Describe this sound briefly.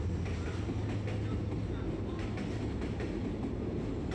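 A D19E diesel-electric locomotive hauling a passenger train through a level crossing: a low engine drone as the locomotive comes through.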